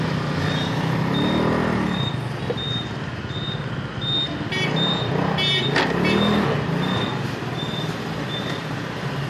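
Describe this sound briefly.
Motorbike engine running with wind and the noise of surrounding street traffic.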